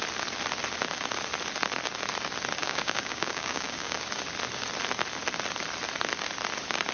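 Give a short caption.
Steady rain falling: a dense, even spatter of drops that goes on without a break.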